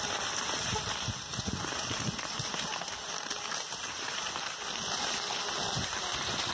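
Cross-country skis sliding over a groomed snow trail, a steady scraping hiss with many small crackles.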